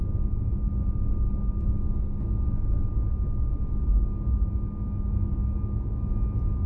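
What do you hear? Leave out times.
Cabin sound of a Boeing 737 MAX on its takeoff roll and liftoff.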